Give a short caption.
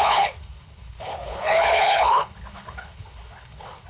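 A flock of domestic geese honking, many short calls overlapping one another.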